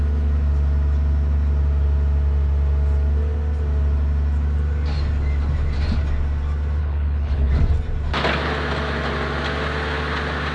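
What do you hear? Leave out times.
A Komatsu 875 forwarder's diesel engine runs steadily, a low drone inside the cab. For a long middle stretch the machine is heard from outside, and several sharp knocks come through as logs are handled by the grapple.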